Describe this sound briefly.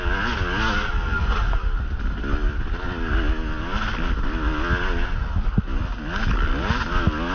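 Yamaha YZ250 two-stroke dirt bike engine being ridden hard, revving up and down over and over as the throttle is worked, with occasional knocks.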